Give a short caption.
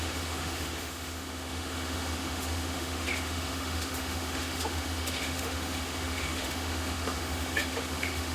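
Hot water poured from a small camping kettle into a drip-coffee bag on a mug, a thin trickle with small clinks of the kettle and mug, over a steady low hum and hiss.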